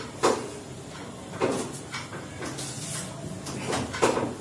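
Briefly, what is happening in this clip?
A series of irregular sharp knocks and clicks, some in quick pairs, about eight in all.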